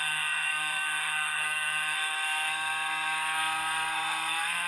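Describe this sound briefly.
Jett .90L two-stroke glow engine of an RC model plane running at high throttle, a loud high-pitched whine heard up close from a camera on the airframe.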